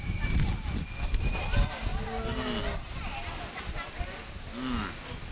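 Closed-mouth "mmm" hums while chewing food, a few short ones sliding in pitch, over a steady low rumble.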